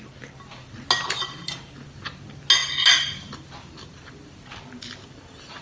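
Metal spoon and fork clinking and scraping on a ceramic plate: sharp, ringing clinks about a second in and twice around two and a half seconds in, with lighter taps between.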